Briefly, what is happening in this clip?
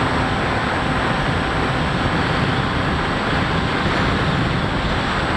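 Bixler RC plane's electric motor and propeller whining steadily over loud wind rush, heard from the onboard camera.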